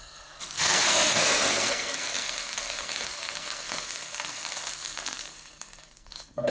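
Hot wok with burnt garlic quenched with water in the sink, hissing suddenly and loudly about half a second in and slowly dying away as the steam rises. A few metal knocks of pans near the end.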